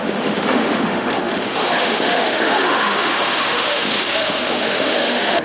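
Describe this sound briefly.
Indistinct voices and the bustle of people moving about and handling cardboard boxes.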